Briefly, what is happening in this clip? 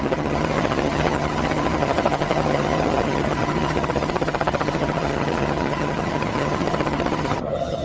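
Helicopter running with its rotor turning: a rapid rotor chop over a dense rush and a steady high tone.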